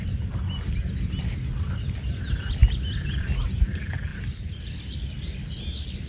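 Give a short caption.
Several songbirds singing at once, a busy chorus of short chirps and trills, over a steady low background rumble.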